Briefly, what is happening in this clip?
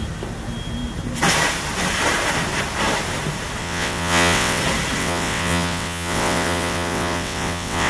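Hissing of a fire hose's water spray and steam on a burning car.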